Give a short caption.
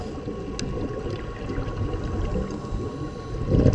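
Water noise heard through an underwater camera.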